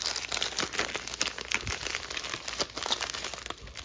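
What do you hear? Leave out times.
Plastic packaging crinkling and crackling as hands open a USPS padded plastic mailer and work at the plastic wrapping inside, with a run of sharp crackles throughout.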